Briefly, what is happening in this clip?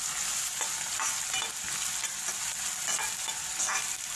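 Sliced onions sizzling in ghee and oil in a kadhai, with a steel spatula repeatedly scraping and knocking against the pan as they are stirred.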